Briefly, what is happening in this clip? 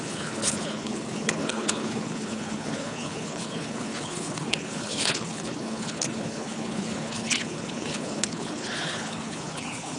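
Steady outdoor background noise with a low hum, broken by scattered light clicks of shells and gravel being picked up and handled, and a few faint bird chirps.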